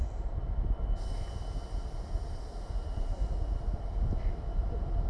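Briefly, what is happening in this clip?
Freightliner Class 66 diesel locomotive running through the station hauling a long train of hopper wagons. It gives a steady heavy rumble of engine and rolling wheels.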